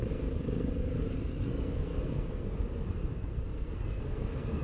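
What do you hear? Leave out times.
A motorcycle running on the move, with a steady heavy low rumble and an engine note that slowly rises and falls as speed changes.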